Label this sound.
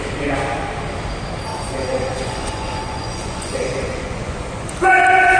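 man's voice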